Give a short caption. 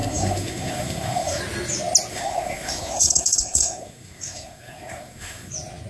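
Caged mantenan gunung singing in loud, fast, high-pitched trilling phrases. It gives four bouts.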